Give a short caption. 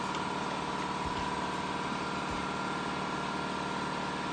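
Steady engine-like machine drone, as of a motor running at idle, with a strong steady tone and no change in speed.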